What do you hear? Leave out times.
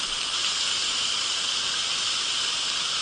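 Steady rushing hiss of a shallow, rocky creek running over riffles, with a few faint sharp clicks scattered through it.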